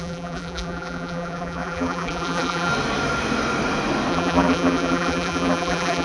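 Alstom Citadis 302 tram passing close at speed, its running noise growing louder from about one and a half seconds in, with a thin steady whine.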